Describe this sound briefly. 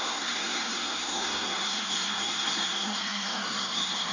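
Small electric rotary tool spinning a felt polishing bob loaded with white polishing compound while a stainless steel watch bracelet link is buffed against it. It runs as a steady high whine whose pitch dips and recovers a few times.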